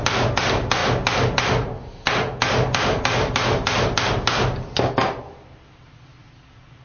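Ball-peen hammer beating rapidly on an old bearing used as a driver, metal on metal at about four to five blows a second, driving a new wheel bearing down into an ATV's aluminium rear carrier hub housing. The blows pause briefly about one and a half seconds in, resume in a second run, and stop about five seconds in.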